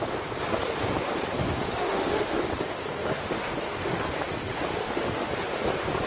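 Steady wind buffeting the microphone over choppy sea water lapping and splashing.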